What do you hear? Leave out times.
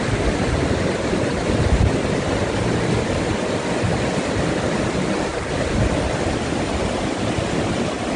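Steady rushing of a swollen, muddy river in flood.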